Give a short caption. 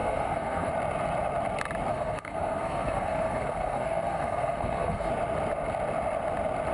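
Steady wind rush over the camera microphone with tyre and road noise from a bicycle rolling along a highway.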